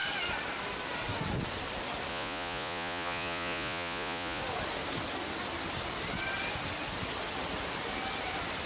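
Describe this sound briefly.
Steady hiss of outdoor ambience.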